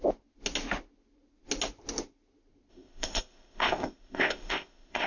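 Computer mouse scroll wheel spun in short bursts, about eight runs of rapid notched clicks, as the view is zoomed in and out.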